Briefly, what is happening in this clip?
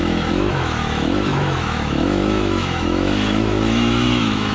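Enduro motorcycle engine running hard, its revs rising and falling over and over with throttle changes.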